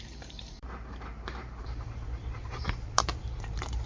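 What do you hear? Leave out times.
Bernese mountain dog biting and chewing a frozen yogurt and peanut butter treat, with many irregular sharp crunches as the frozen treat breaks.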